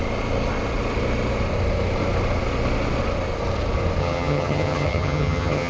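Off-road motorcycle engine running steadily while riding a dirt track, with wind rushing over the helmet-mounted microphone.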